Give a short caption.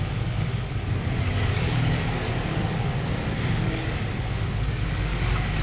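A motor vehicle engine running steadily, a low even rumble, with a few light clicks over it.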